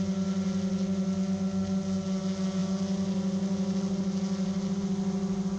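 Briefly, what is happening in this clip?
Steady hum of a multirotor drone's motors and propellers on one low, unchanging pitch, with a fast pulsing beat in its loudness.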